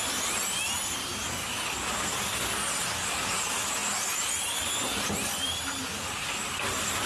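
Slot cars' small electric motors whining in repeated rising sweeps as the cars race past, one after another, over a steady hiss. A short knock and a sharp click come in the second half.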